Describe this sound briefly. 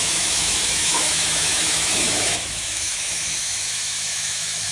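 High-pressure car wash wand spraying water against a pickup truck, a steady hiss of spray over a constant low hum.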